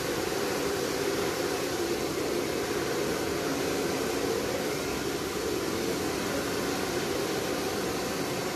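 Handheld hair dryer blowing steadily, an even rush of air with a low hum under it, switched off about a second before the end.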